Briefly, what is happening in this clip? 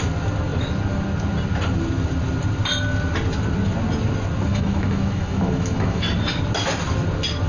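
Kitchen at a charcoal yakitori grill: a steady low rumble, with scattered sharp clinks and taps as metal skewers are turned on the grill rack.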